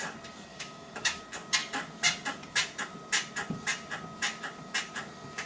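Sole F63 treadmill squeaking sharply under each footstep as someone walks on the belt, about two squeaks a second. It is a recurring squeak that oiling the incline lowering arm silenced only for a couple of weeks, and whose source the owner has not traced.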